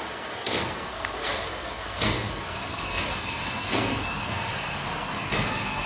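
Footsteps climbing bare concrete stairs, a scuff or thud roughly every one to two seconds, over a steady hiss.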